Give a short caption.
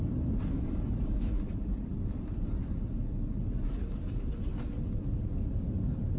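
Steady, loud low rumble inside an airliner's cabin as the jet rolls along the runway after landing: engine noise and wheel rumble together, with a few faint clicks and rattles.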